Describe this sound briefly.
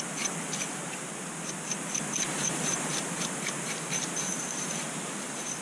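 Dry, scratchy scraping at the scalp through thick curly hair as dandruff flakes are worked loose.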